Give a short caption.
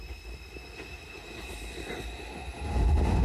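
R142 subway train pulling out of the station. Its motors give a whine in steps as it starts off.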